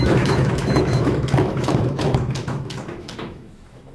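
Audience applause given by knocking and tapping on desks: a dense, irregular patter of thuds and taps that thins out and fades in the last second.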